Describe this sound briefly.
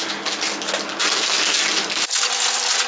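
A plastic Bigfoot snack bag crinkling and crackling irregularly as it is twisted and pulled at by hand and teeth, in a struggle to tear it open.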